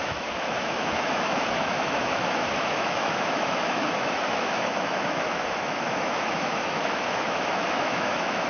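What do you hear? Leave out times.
Creek water rushing over a rocky riffle of whitewater rapids: a steady, even roar of flowing water.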